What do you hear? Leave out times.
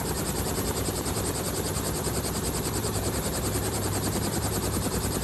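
Robinson R44 tour helicopter running.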